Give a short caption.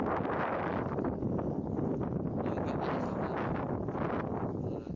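Steady, loud rushing of wind and surf at an open beach, rough on the phone microphone.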